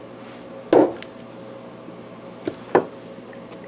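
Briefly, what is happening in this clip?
Sharp metallic clicks and knocks as Alnico 5 magnet rods are pressed one at a time into a Telecaster pickup's flatwork bobbin under a small bench press.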